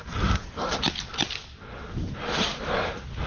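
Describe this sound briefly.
Heavy breathing of a player crouched behind cover, over rustling of dry leaves and gear.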